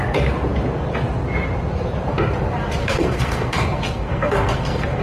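Irregular light taps and knocks of kittens' paws and claws on wooden floorboards and a wooden bench as they play, scattered ticks coming every half second to a second.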